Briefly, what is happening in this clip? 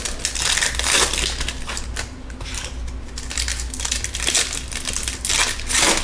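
Foil trading-card pack wrappers crinkling and tearing as Topps Chrome Jumbo packs are ripped open and the cards handled.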